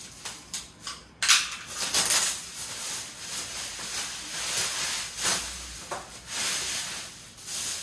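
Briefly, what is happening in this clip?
Clear plastic wrapping film being pulled off a new plastic chair, rustling and crinkling in repeated bursts.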